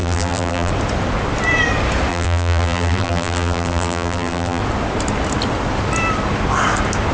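A domestic cat gives two short meows about four and a half seconds apart, each falling slightly in pitch. Faint high ticks run throughout, and a few soft, evenly spaced scuffs come near the end.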